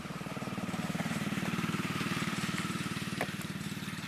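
A small engine running with a fast, even beat, growing louder toward the middle and easing off again.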